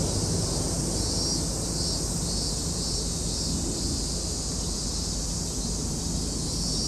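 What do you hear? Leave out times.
Outdoor ambience.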